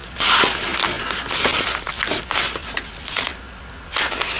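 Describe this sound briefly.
A sheet of origami paper being folded by hand: it rustles and crinkles as it is handled, with many short sharp crackles as creases are pressed.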